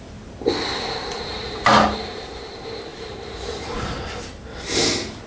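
Small handling noises of a pair of small scissors being worked at a heel blister in a small tiled bathroom: a brief rustle about half a second in, a single sharp click about one and a half seconds in, and a short breath through the nose about four and a half seconds in.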